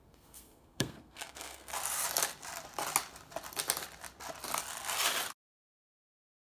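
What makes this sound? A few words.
pepper grinder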